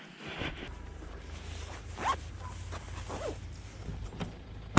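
Rustling and crunching footsteps on snow, over a low steady hum, with two short high whines and a sharp knock about four and a half seconds in as the hunting dogs are loaded into the boot of a car.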